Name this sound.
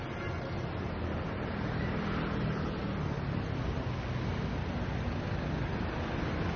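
traffic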